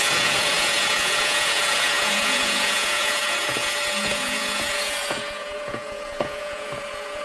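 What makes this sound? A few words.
steam engine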